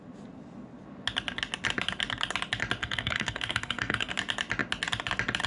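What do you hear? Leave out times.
Fast, continuous typing on a mechanical keyboard with stock Gateron Smoothie linear switches in an acrylic top-mount case, no foam and a three-layer tape mod, the keystrokes clicking in a dense, even stream.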